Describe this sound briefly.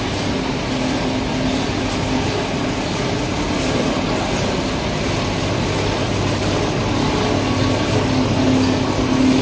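Automatic disposable cutlery wrapping machine running: a steady mechanical hum with faint, regular ticking.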